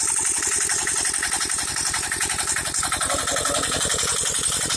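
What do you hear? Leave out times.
Mini tractor engine running steadily under load while ploughing, with a fast even firing beat.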